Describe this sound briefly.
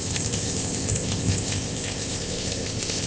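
Ribeye steaks sizzling steadily on a camp stove's hot griddle, a continuous crackling sizzle of searing meat.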